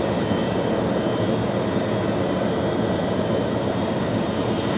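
Boeing 727-200 freighter's three Pratt & Whitney JT8D turbofans running at low thrust as the jet taxis: a steady rumble with a thin, high-pitched whine held over it.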